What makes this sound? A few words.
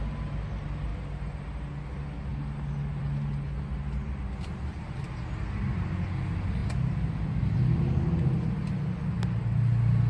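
engine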